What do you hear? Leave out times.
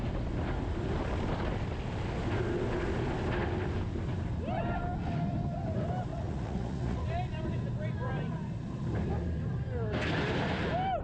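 Steel dive roller coaster heard from the moving train: a steady rush of wind and track roar. Riders let out several rising-and-falling whoops and screams over it.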